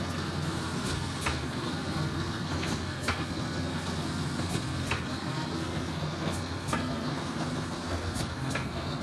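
Semi-automatic film laminating machine running steadily with a low mechanical hum, and a pair of sharp clicks about every two seconds as the sheets cycle through.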